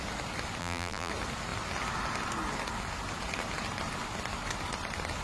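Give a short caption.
Steady rain falling on a lake and its bank: an even hiss with many small drop ticks.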